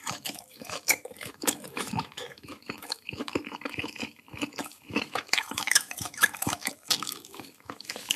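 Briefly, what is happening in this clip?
Close-miked wet chewing of a mouthful of spicy stir-fried webfoot octopus with smoked pork belly: a dense run of small clicks, smacks and squelches, broken by a few short pauses.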